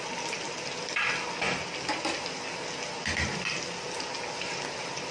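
Cumin potatoes (jeera aloo) frying in oil in a pan with a steady sizzle. A metal spatula knocks and scrapes against the pan in two short clusters as the potatoes are stirred.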